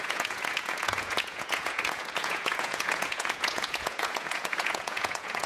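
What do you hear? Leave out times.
Audience applauding, a dense spatter of many hands clapping at once, held steady.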